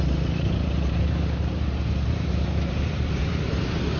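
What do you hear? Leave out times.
Road traffic: cars and motorcycles passing close by with their engines running, a steady low engine rumble under road noise.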